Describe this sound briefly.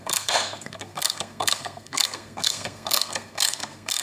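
Hand screwdriver's ratchet clicking over and over as a screw is driven through a plastic gimbal mount plate into a quadcopter's underside.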